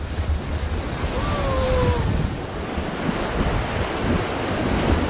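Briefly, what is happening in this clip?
Whitewater rapid rushing and churning loudly around an inflatable raft, with wind buffeting the microphone.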